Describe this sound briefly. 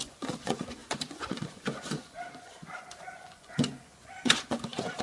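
A young Lithuanian Hound chewing and batting a plastic canister across the grass: irregular knocks and crackles of the plastic as it is bitten and pushed.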